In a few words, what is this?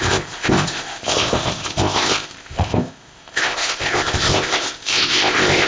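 plastic bag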